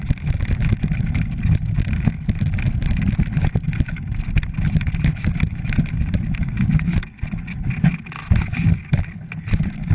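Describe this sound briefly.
Mountain bike descending a rough, stony track: tyres rattling and rumbling over loose rock, with a heavy, steady rumble of wind buffeting the action-camera microphone.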